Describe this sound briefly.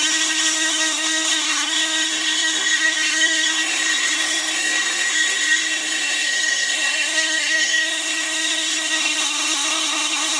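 CNC router spindle running at a constant high speed, giving a steady whine, while its small end mill cuts grooves through wood.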